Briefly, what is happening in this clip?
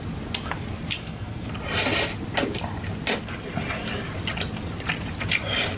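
Close-miked eating sounds: chewing and wet mouth noises with small clicks of a fork on teeth and the container.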